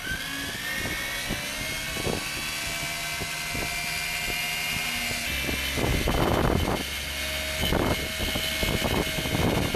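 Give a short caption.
Hybrid sonic/rotary drilling rig running.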